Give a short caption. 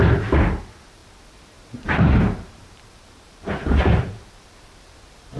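Pit bull puppy barking at its reflection in a mirror.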